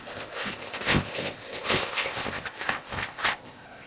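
Knife blade cutting through a hard plastic clamshell package: an irregular run of sharp crackles and clicks from the stiff plastic, which stops about three and a half seconds in.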